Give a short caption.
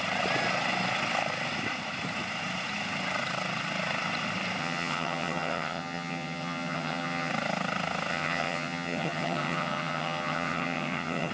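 Helicopter's main rotor and turbine engine running steadily as it touches down and sits on the ground with the rotor still turning.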